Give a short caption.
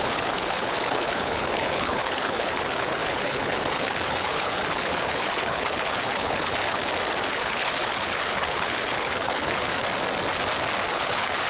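Steady wind rush over the camera microphone on a motorcycle at road speed. The Suzuki SV650's V-twin engine runs as a faint low note underneath.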